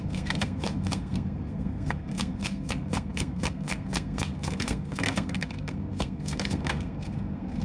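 An oracle card deck being shuffled by hand: a quick, irregular run of crisp card flicks and snaps, several a second, with the odd card dropping out onto the spread.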